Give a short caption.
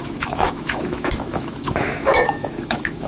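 Close-up eating sounds: chewing and crunching.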